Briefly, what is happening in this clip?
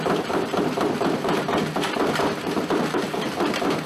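Boston Dynamics Cheetah robot galloping on a treadmill.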